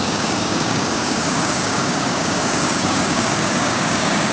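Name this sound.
waterfall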